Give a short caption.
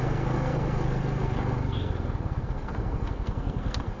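Royal Enfield Meteor 350's single-cylinder engine running under way, heard from the rider's seat.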